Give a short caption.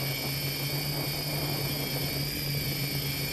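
Multirotor camera drone's motors and propellers running steadily, a constant whine with several fixed pitches, heard from the aircraft's own camera.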